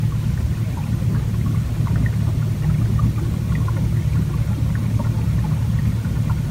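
Steady low hum of aquarium equipment such as a pump or powerhead, with faint scattered ticks over it.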